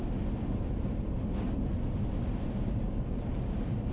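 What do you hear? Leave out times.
Heavy typhoon rain and strong wind hitting a moving car, heard from inside the cabin over a steady low road rumble.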